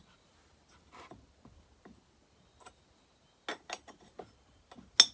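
Scattered light clicks and taps of small metal chainsaw parts being handled at the flywheel end of the engine, the sharpest one about five seconds in.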